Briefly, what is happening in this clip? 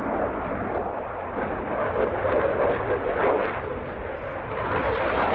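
Dassault Rafale's twin Snecma M88 turbofan engines: a continuous jet roar from a display manoeuvre.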